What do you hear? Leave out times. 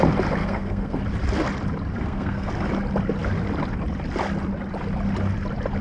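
A motor-driven fishing kayak under way: a steady low hum from its electric motor under the splash and slosh of water along the hull, with wind on the microphone. Scattered knocks on the hull.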